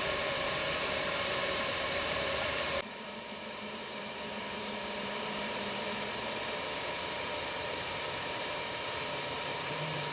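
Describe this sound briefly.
Milling machine running steadily, a mechanical hum with several steady tones.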